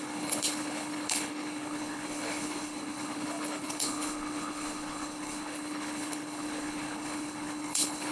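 Scissors snipping through plastic garlic-net mesh that is stiffened with dried aluminium paint, which cuts hard: four short, sharp snips, the loudest near the end, over a faint steady hum.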